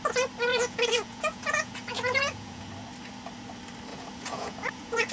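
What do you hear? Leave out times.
A cat meowing, a run of several short calls that bend up and down in pitch late on. Earlier come a few brief rasping or rustling noises.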